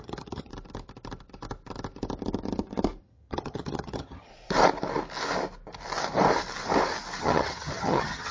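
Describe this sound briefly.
Long fingernails scratching fast on a textured box.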